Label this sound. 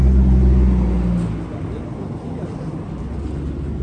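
car engine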